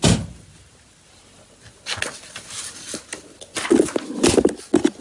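A sharp thump just after the start, then scattered clicks and rustling, building to a cluster of louder knocks and rustles about four seconds in, as someone moves about and handles things right next to the microphone.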